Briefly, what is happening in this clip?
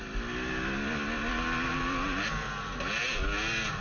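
Dirt bike engine being ridden hard, its pitch rising and falling several times as the rider opens and closes the throttle and shifts, with wind noise over it.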